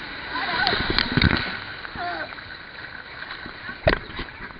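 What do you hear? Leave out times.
Children running and shouting along a carpeted corridor.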